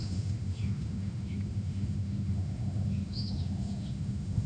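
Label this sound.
bird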